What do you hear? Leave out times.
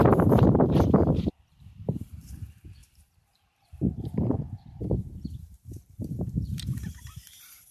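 Garden hose spraying water onto wooden deck boards.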